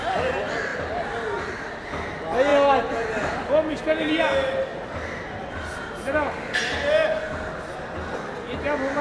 Crawford Meat Market Bombay
Ambiance intérieur - marché aux viandes